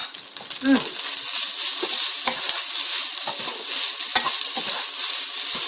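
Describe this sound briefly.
Udon noodles and vegetables sizzling steadily in a nonstick wok while a wooden spatula tosses them, with scattered soft knocks of the spatula against the pan.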